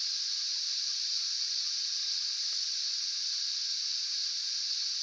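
A steady, high-pitched hissing drone that holds one even level throughout.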